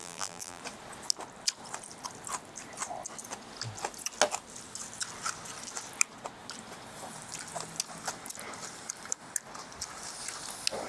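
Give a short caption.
Close-miked eating of Chapagetti noodles with chopsticks: wet chewing and lip-smacking clicks throughout.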